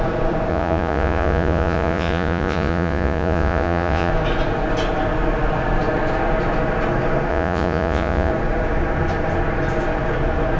Maribor, Tezno, industrial area - exhaust and workers
Tezno industrial area, no one on the streets here. noisy exhaust on a yellow building, workers on a scaffold. the exhaust produces standing waves, a slight change of position changes the sound at that location too.
(SD702, AT BP4025)